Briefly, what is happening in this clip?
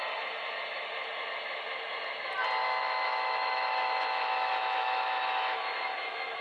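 MTH HO-scale diesel locomotive's onboard sound system.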